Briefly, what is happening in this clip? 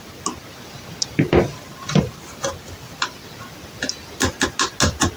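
A spoon and small plastic and glass containers being handled while dry ground ingredients are measured out: scattered clicks, taps and scrapes.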